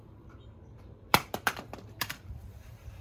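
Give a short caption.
An LG Optimus smartphone handled with a few light clicks and taps.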